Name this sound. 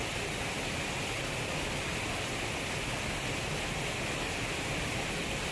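background noise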